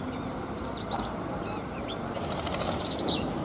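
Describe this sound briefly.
Male Indian robin calling: repeated short, high chirps and whistled notes over a steady low background noise.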